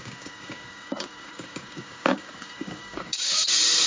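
A few light clicks and knocks, then a little over three seconds in an angle grinder starts up and bites into steel square tubing, giving a loud, steady grinding noise.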